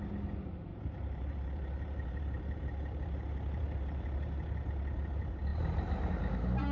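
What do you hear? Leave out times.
Diesel semi tractors running as they pull out.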